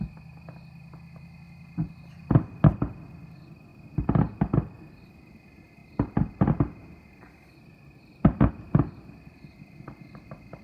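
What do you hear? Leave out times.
Distant aerial fireworks shells bursting across the water.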